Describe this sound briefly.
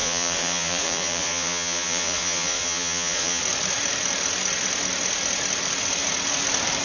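Ford F250 Super Duty pickup engine idling steadily, with a steady high-pitched whine over the running. It grows gradually louder as the microphone moves in close over the engine bay.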